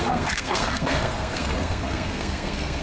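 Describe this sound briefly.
Steady low rumble of background noise.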